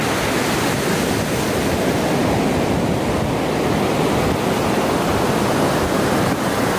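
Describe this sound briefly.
Ocean surf: waves breaking in a steady, continuous rush.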